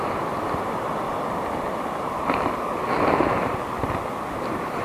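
Steady rush of wind and water on an action camera, with a couple of short knocks and a brief scuffing noise about halfway through as the camera is handled.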